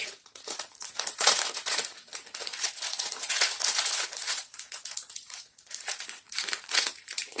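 Plastic pouch of a diamond painting kit crinkling in a dense run of irregular crackles as it is handled and tugged at.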